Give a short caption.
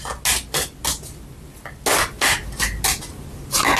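A deck of tarot cards being shuffled by hand: short papery slaps and swishes at an uneven pace.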